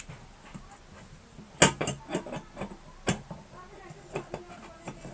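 Sharp metallic clicks and ticks, irregularly spaced, the loudest about two seconds in. A wrench is tightening the pump valve fitting into a kerosene pressure stove's tank.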